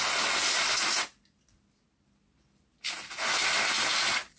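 Aerosol can of WD-40 contact cleaner spraying through its straw nozzle in two hissing bursts, the first at the start and the second about three seconds in, washing fluff and gunk off small gear parts from a model locomotive.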